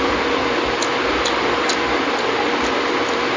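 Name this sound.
hand mixing food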